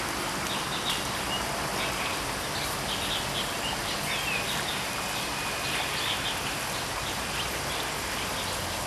桃米巷, 南投縣埔里鎮桃米里 - Birds call
Birds singing
Zoom H2n MS+XY
Puli Township, 桃米巷31-1號, 17 September 2015